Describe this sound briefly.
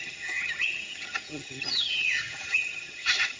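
Wild birds calling, a string of short whistles that slide down and up in pitch.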